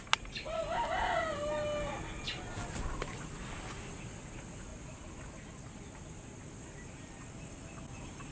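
A rooster crows once, starting about half a second in, a single call lasting just over a second. It is preceded by a few sharp clicks in the first half-second.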